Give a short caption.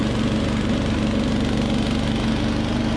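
Wheel Horse 310-8 garden tractor's engine running steadily, driving its front-mounted snowblower.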